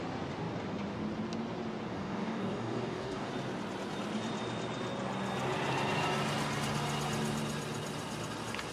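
Steady city street ambience with traffic noise and a low hum, swelling a little midway.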